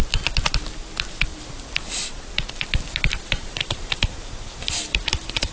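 Stylus tapping and scratching on a tablet screen while handwriting: rapid, irregular clicks with a few short scratchy strokes.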